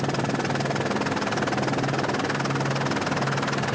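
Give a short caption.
Helicopter engine and rotor noise heard inside the cabin, a steady drone with no change in pitch.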